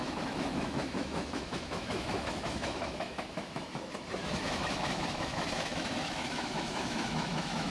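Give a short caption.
Freight train cars, boxcars and covered hoppers, rolling past close by, their wheels knocking over the rail joints in a rapid clickety-clack over a steady rumble.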